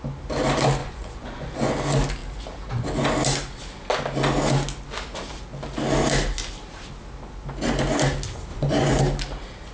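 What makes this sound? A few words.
carving knife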